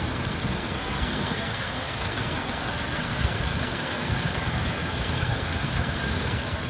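Road traffic: car engines idling and running in a queue of traffic, a steady hum with a low rumble. It fades out to silence near the end.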